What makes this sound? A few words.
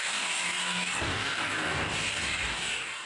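electric drill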